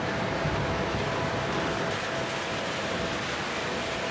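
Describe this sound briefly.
Wire mesh welding line running: steady mechanical noise with hiss and a faint steady hum.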